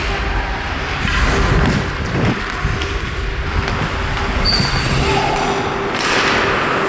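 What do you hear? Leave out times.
Ice hockey skates striding and scraping on rink ice, with irregular thuds from stick, puck and body movement, picked up by a helmet-mounted action camera with constant movement rumble.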